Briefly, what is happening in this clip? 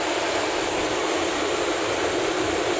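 Optical colour sorter for toor dal running.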